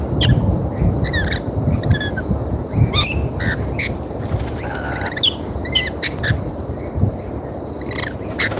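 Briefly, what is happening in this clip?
Rainbow lorikeets giving many short, shrill chirps and squawks, scattered irregularly throughout.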